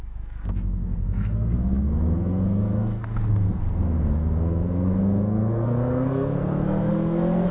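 Subaru WRX's turbocharged flat-four engine accelerating hard through the gears, heard inside the cabin. The revs climb, drop briefly at an upshift about two and a half seconds in, then climb again.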